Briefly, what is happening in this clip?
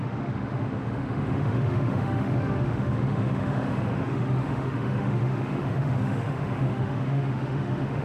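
An R142 subway train sounds a falling two-note door chime, its doors shut with a click, and it pulls out of the station.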